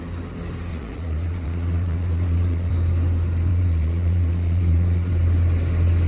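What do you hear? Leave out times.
ALCK6150 CNC lathe running under test, with a steady low motor hum.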